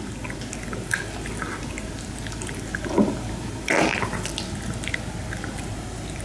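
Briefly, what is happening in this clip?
Maltese dog chewing a dried pig-ear slice: scattered crunches and clicks of the chew breaking between its teeth.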